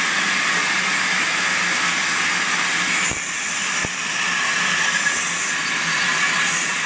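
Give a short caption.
Horizontal band sawmill running and sawing through a log: a steady whine over a noisy rush from the blade and its belt-driven wheels.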